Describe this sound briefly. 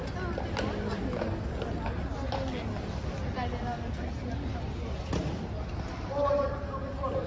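A shod cavalry horse's hooves clip-clopping on stone paving as it walks.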